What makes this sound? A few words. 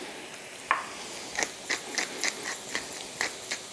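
pepper mill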